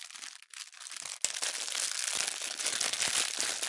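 Clear plastic wrapping crinkling as it is handled by hand. It is fainter for the first second, then a sharp snap about one and a half seconds in, followed by steady dense crinkling.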